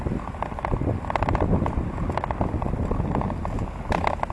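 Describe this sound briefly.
A bicycle ridden on a road, picked up by a camera mounted on the handlebars: a dense, uneven rattle of clicks from the bike and the mount over a steady low rumble of tyres, wind and traffic.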